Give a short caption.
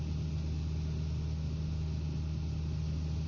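A Cessna 150's four-cylinder Continental O-200 engine and propeller running steadily in flight, heard from inside the cockpit as an unchanging low drone.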